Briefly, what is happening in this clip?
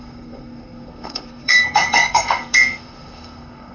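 A spoon clinking quickly against the inside of a mug.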